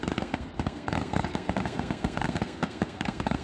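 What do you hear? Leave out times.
Fireworks display.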